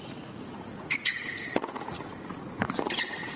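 Tennis rally on a hard court: sharp racket strikes and ball bounces roughly a second apart, with shoes squeaking on the court between the hits.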